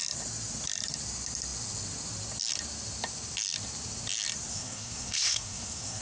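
A socket ratchet clicks in short strokes, about seven quick runs roughly a second apart, as it turns the screw of a valve spring compressor to compress a cylinder-head valve spring so the keepers can be removed.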